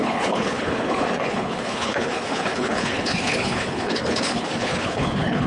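Vintage passenger coaches rolling slowly past on jointed track, wheels and trucks giving scattered clicks and knocks over a steady rolling noise, with a heavier clunk near the end.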